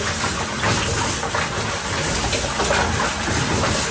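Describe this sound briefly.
Water sloshing and splashing in a plastic basin as hands rub and turn pieces of pumpkin, rinsing the limewater off them after the soak. The splashing is steady.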